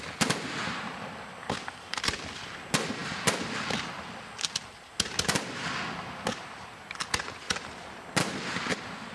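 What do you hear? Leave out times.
Aerial firework shells bursting in quick succession: many sharp bangs one after another, with a rolling rumble of echo between them.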